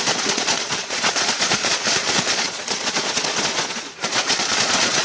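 Plastic Shake 'n Bake bag rustling and crinkling as it is shaken with pork chops and crumb coating inside, with a short pause about four seconds in.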